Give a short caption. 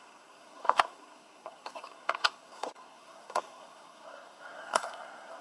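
Irregular sharp clicks and taps, about a dozen, some in quick pairs, over a low steady hiss.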